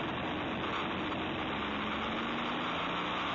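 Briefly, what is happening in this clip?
Motorcycle engine heard from the rider's seat, its note rising and falling repeatedly with the revs, under a loud steady rush of wind.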